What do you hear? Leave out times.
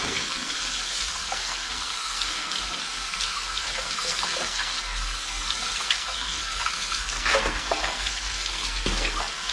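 Kitchen tap running steadily into a sink while dishes are washed by hand under the stream, with a few clinks and knocks of dishes.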